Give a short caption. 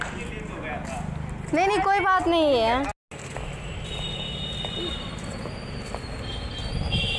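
People's voices in outdoor background noise.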